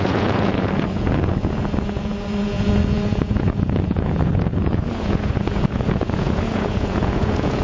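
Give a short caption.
Quadcopter drone's electric motors and propellers buzzing steadily from close by, the pitch wobbling up and down with the throttle as it climbs.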